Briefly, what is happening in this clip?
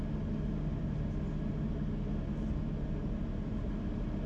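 Steady low drone of a Boeing 737-800's jet engines and cabin air, heard from inside the cabin, with a constant low hum. The engines hold one setting throughout.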